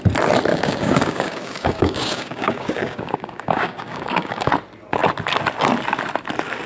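Plastic wrapping being torn off a cardboard box of trading-card packs and crumpled, a dense crinkling crackle with sharp little snaps, along with the rustle of the cardboard lid being flipped open.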